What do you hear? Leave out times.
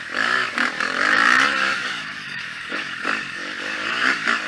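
2013 KTM 250 XC-F's single-cylinder four-stroke engine revving hard and backing off as the dirt bike is ridden round the track.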